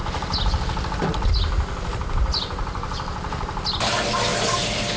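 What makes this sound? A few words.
running water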